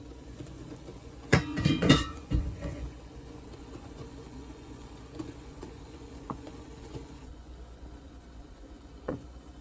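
Stainless steel pot and steamer clattering: a quick cluster of metal clanks and clinks about one and a half seconds in, then a few light single knocks.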